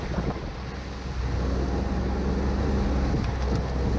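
Ski-Doo Skandic 900 ACE snowmobile's four-stroke three-cylinder engine running steadily under way, with wind buffeting the microphone.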